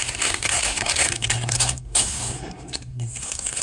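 Paper rustling and crinkling in irregular bursts as the paper pages and inserts of a handmade junk journal, a paper popcorn bag and a fiber-paper page, are handled and turned.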